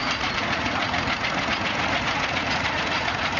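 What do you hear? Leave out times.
Caterpillar RD6 crawler tractor's three-cylinder diesel engine running steadily with a fast, even knocking beat as it tows a pull-type grader.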